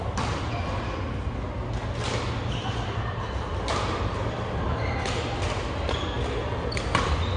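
Badminton rackets striking the shuttlecock in a rally, about five sharp hits spaced a second and a half to two seconds apart, each echoing in a large hall.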